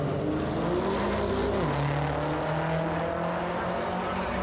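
Street race cars' engines running loud at steady revs, with one step down in pitch about two seconds in.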